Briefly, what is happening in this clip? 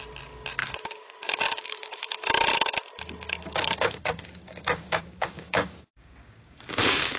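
Hands kneading and squeezing slime: first a teal foam slime worked in a glass bowl with dense crackling and squishing.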